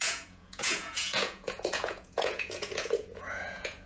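Chunks of chili-marinated shellfish tipped from a plastic jar onto a ceramic plate, landing in a series of irregular knocks and clatters.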